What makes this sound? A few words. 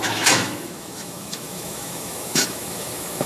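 stove lever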